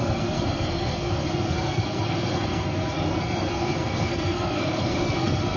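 Momos deep-frying in a kadhai of hot oil: a steady sizzle, with a low rumble underneath.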